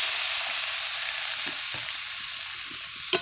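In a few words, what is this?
frying pan sizzle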